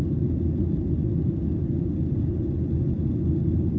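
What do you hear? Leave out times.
Steady low rumble of a jet airliner's cabin during the climb after takeoff: engine and airflow noise heard from a window seat over the wing.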